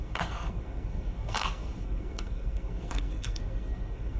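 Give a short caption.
A series of sharp clicks and taps, about ten in all.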